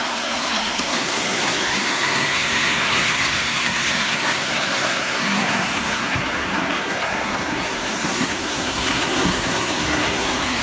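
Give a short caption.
Märklin model trains running on the layout's track: a steady rolling rattle and motor hum that starts suddenly and swells and eases several times as trains pass close.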